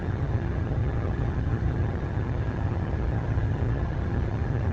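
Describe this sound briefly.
Tugboat diesel engines droning steadily, heard from the wheelhouse.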